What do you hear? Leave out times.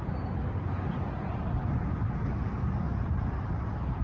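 Steady low rumble of distant engines, with a constant hiss of outdoor background noise.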